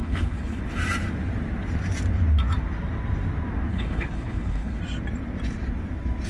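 A few faint light clicks and taps of a steel camshaft retainer plate being handled and set against a Ford 5.0 engine block, over a steady low outdoor rumble that swells briefly about two seconds in.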